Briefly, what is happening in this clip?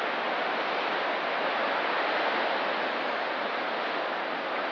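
Ocean surf: a steady rushing wash of waves that swells and eases slowly, with no distinct single crashes.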